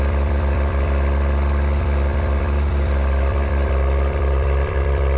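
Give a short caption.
Case IH Puma 225 CVX tractor's six-cylinder diesel engine running steadily, heard close to the exhaust stack.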